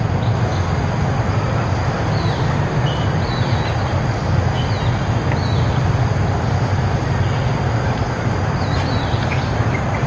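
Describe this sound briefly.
Forest ambience: a steady high-pitched drone of insects, with short bird chirps scattered throughout and a low steady hum underneath.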